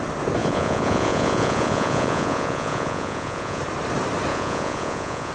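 Surf washing onto a sandy beach: a steady rush of waves, with one surge swelling about half a second in and easing off after a couple of seconds, and some wind on the microphone.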